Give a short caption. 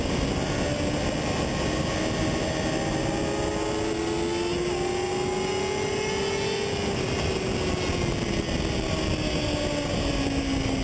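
Sportbike engine running hard on a race track, its pitch climbing, easing off and climbing again through the corners.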